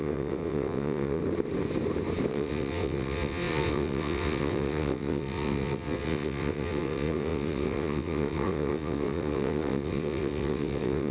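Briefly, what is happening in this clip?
Small multirotor drone's electric motors and propellers buzzing steadily, heard from on board.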